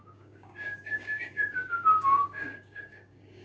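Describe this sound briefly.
A person whistling a tune.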